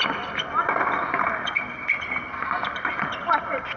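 Tennis rally on a hard court: a string of sharp hits from rackets striking the ball and the ball bouncing, the loudest about two seconds in.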